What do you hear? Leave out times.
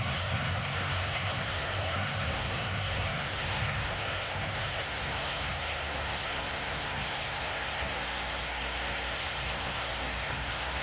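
Water pouring over a low concrete weir and running across its apron: a steady rushing.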